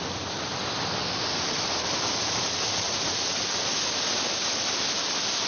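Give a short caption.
Taxi driving along the road, a steady rush of tyre and engine noise that swells louder as the car comes closer.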